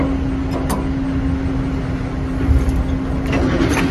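Metal clinks and clicks from a trailer coupler and its safety chains being handled on a hitch ball mount: one click about a second in, then several quick clinks near the end. A steady low hum runs underneath.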